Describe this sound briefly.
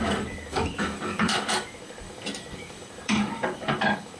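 Metal screwdriver undoing the cross-head back screws inside a ceramic toilet cistern: a string of irregular small clicks and scrapes, metal on screw and porcelain.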